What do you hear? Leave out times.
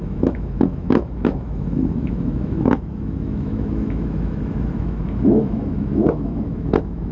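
Motorcycle engines running at low speed as a group rides off in traffic.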